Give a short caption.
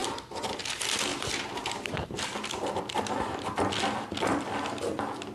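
Scissors cutting along a paper sewing pattern.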